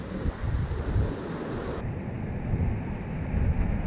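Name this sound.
sea waves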